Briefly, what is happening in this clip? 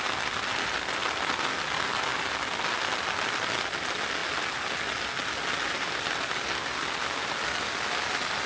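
Steady summer rain falling: an even, unbroken hiss of drops that stays at the same strength throughout.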